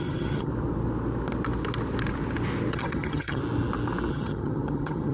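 Steady room noise with a low hum, broken by a few faint clicks.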